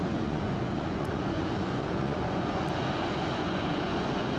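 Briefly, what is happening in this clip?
A Boeing 737-300's twin CFM56-3 jet engines running steadily as the jet taxis: a loud, even rumbling noise with faint high tones over it.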